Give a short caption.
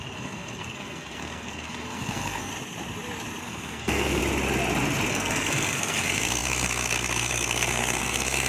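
Diesel engine of a Manitou Terex backhoe loader running.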